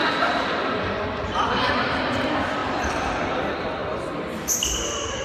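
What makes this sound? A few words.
volleyball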